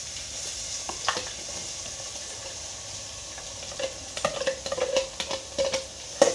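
Hot oil sizzling steadily in an aluminium pot as chopped onions and green chillies go in. From about four seconds in come sharp clicks and scrapes of a steel spoon against the bowl and pot rim as the rest is pushed in.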